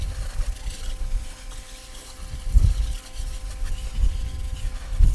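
Garden hose spray nozzle hissing steadily as it washes grime off a fouled bucket. Two dull low rumbles come through, about three seconds in and again near the end.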